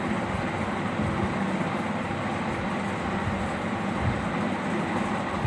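Steady background noise, an even hiss with a low rumble and no distinct events.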